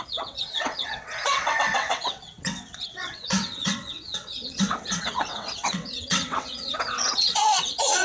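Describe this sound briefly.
A hen clucking while her chicks peep steadily in quick, high chirps.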